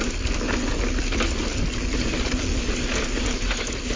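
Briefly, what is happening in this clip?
Mountain bike riding down a rough dirt singletrack, heard from a camera on the rider: a steady rush of wind on the microphone with tyre noise and a constant fine rattle and clatter of the bike over the trail, over a steady low hum.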